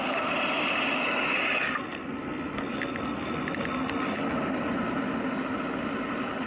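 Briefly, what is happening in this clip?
Steady ride noise at road speed.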